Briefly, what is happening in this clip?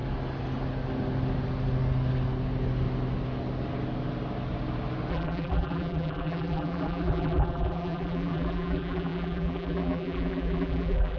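Viking Line cruise ferry Cinderella passing close by, its engines giving a steady low drone.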